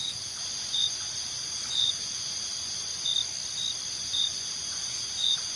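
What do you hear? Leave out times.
Insect chorus.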